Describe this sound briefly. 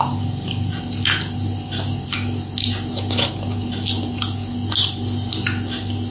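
Chewing and small irregular clicking mouth sounds of someone eating rice by hand, over a steady low hum.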